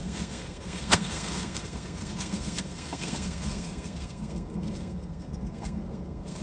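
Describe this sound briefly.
Scissors snipping the cotton binding thread off a wet, rolled T-shirt in a stainless steel bowl of water, among small wet handling sounds. A few sharp snips stand out.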